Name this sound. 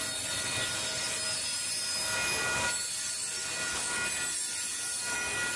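freight train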